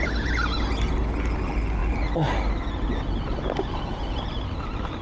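Spinning reel being cranked while a small zander is played in, over a steady low rumble. A short falling squeal sounds in the first second, with two brief falling sounds a little later.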